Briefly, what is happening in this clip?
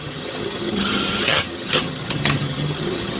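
Cordless drill driving screws in three short runs, each a rising whine that stops sharply, with a few light clicks of parts being handled in between.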